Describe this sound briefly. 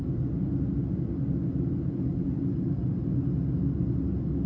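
Steady low rumble of a Boeing 737-800's CFM56-7B engines and rushing airflow, heard inside the passenger cabin while the airliner is airborne shortly after takeoff.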